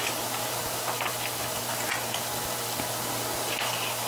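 Glossy pages of a photobook being turned by hand: a short paper rustle at the start, then a few sharp, light paper clicks and taps spread through the rest, over a faint steady hum.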